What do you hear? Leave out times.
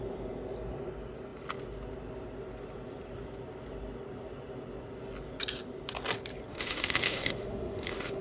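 Jewelry being handled and sorted: small metal pieces and chains clinking and rustling in short irregular bursts, over a faint steady hum.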